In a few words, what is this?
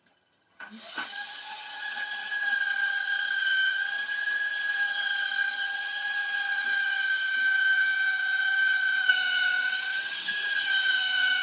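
router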